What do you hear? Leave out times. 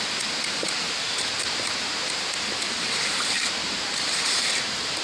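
Small steel trowel scraping and smoothing wet cement on stone steps, in short strokes.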